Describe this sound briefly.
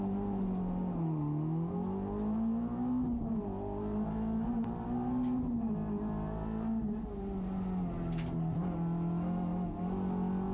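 Renault Clio Ragnotti's four-cylinder engine, heard from inside the cabin, driven hard up a hill climb. Its note rises under throttle and drops sharply several times for gear changes and braking into bends.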